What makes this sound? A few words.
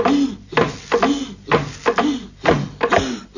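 log drum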